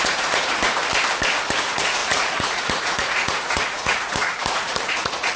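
Audience applauding: a hall full of people clapping, dying away near the end.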